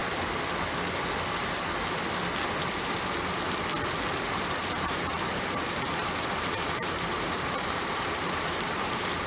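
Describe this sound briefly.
Heavy rain falling, a steady, unchanging downpour.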